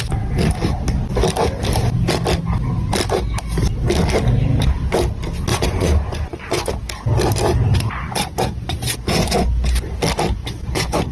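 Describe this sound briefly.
Close-miked pen writing on paper: a dense run of quick scratching strokes as the tip moves across the sheet, over a low rumble.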